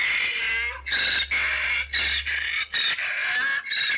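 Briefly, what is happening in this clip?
Donkey braying: a rapid series of high-pitched hee-haw calls with short breaks between them.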